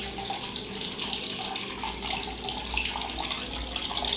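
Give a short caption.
Steady trickling and splashing of thin water streams falling from spouts into a home-made aquarium tank, with bubbling.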